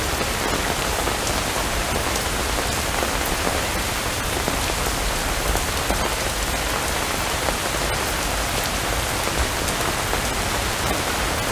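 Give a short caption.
Steady rainfall: an even hiss of rain with scattered individual drops ticking now and then.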